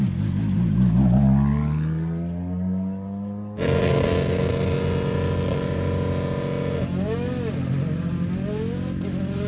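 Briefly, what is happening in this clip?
A car engine revving, its pitch rising and falling in slow sweeps as it pulls away. After a sudden cut, a rally car's engine idles steadily.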